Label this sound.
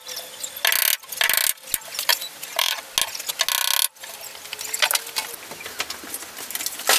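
hammer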